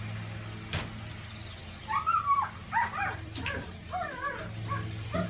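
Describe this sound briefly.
A pet animal's calls.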